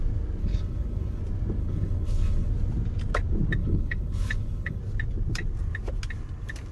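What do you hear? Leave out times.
Low, steady rumble of a car's engine and tyres heard from inside the cabin while driving slowly.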